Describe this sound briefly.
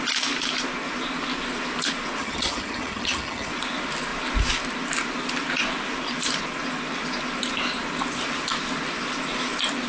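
A person chewing and eating close to the microphone.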